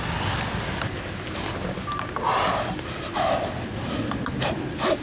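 Insects droning steadily in a high, even tone. A couple of brief mid-pitched sounds come around the middle, and a few sharp clicks follow about four and a half seconds in.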